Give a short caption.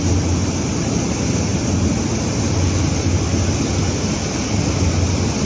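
Small boat's engine running with a steady low drone under the rush of water and wind along the hull.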